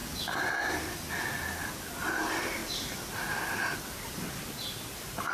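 A person breathing hard in short, noisy breaths, about five of them a second or so apart, from the effort of holding a kneeling leg-lift stretch.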